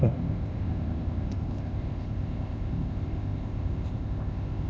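Steady low hum and hiss of background room noise, with two brief short sounds right at the start.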